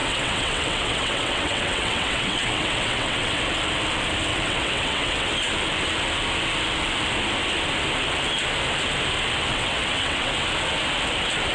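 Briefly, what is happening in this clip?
A tamping machine and a Plasser & Theurer SSP 2005 ballast plough working side by side: diesel engines running under a dense, steady clatter and hiss of ballast being pushed and shifted, loud and unbroken.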